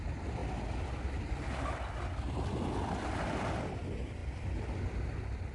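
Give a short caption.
Small waves lapping along a beach, with wind buffeting the microphone as a steady low rumble.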